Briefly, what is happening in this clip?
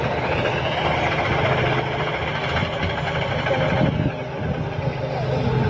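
New Holland 8060 combine harvester running steadily, a continuous engine and machinery hum.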